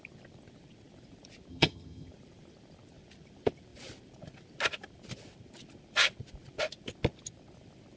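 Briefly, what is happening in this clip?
Knife-sharpener parts and a knife being handled on a tabletop: a scattered series of sharp clicks and knocks.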